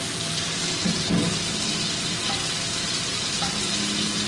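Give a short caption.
A chef's knife chopping through broccoli stalks onto a bamboo cutting board: a few separate thunks.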